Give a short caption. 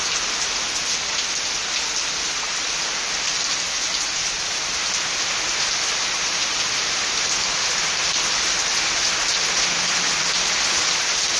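Heavy rain falling steadily, a dense hiss of countless individual drop hits.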